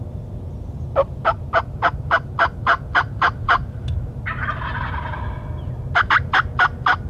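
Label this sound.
turkey call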